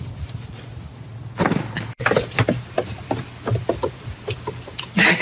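Small dog bounding through snow: a string of short crunching thuds at an uneven pace as its paws land, over a low steady hum, with a louder rush near the end.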